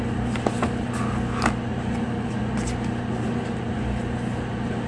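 Steady low background hum, with a few faint clicks and taps in the first three seconds from handling a product box and its packaging.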